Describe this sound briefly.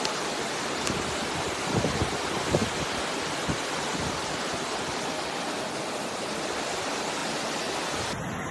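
Muddy floodwater rushing down a street as a fast torrent.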